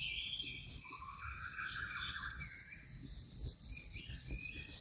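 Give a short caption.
Insect chorus: a loud, high, rapidly pulsing call that runs on evenly and breaks off briefly a few times.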